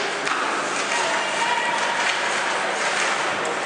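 Ice hockey play heard in a rink: a steady hubbub of spectators' voices with a few sharp knocks of sticks and puck, the first right at the start and another about half a second in.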